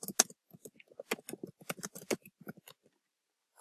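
Computer keyboard typing: a quick run of key clicks for about three seconds, then one more click near the end.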